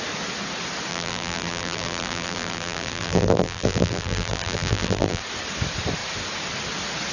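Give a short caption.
Heavy hurricane rain pouring down steadily.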